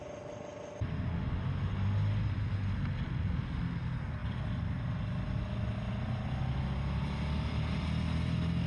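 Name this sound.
car engine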